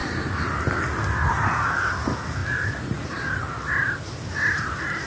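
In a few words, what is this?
bird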